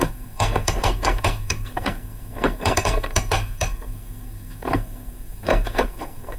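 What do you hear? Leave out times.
A steel-and-bakelite telegraph straight key being keyed by hand in Morse code: sharp clicks in quick, irregular groups with short pauses between them as the lever's contacts close and open.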